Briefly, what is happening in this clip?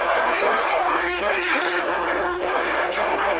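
CB radio receiver playing incoming transmissions.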